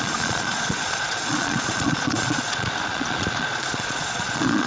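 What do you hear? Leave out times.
Water sloshing around a camera held just under the sea surface.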